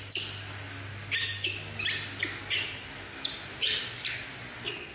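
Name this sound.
monkey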